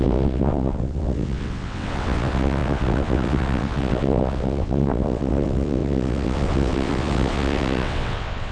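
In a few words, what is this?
wind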